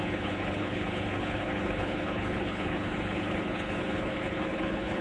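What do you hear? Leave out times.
Goggomobil's small two-stroke twin-cylinder engine running steadily at cruising speed, heard from inside the car.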